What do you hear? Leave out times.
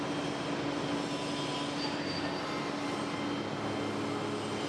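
CNC router machine running: a steady motor whine over a broad mechanical hiss.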